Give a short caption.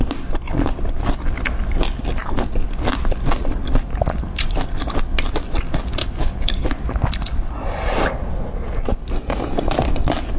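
Close-miked eating sounds.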